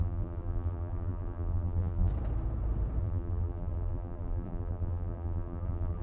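Semi truck driving, heard from inside the cab: a steady low engine drone with road noise.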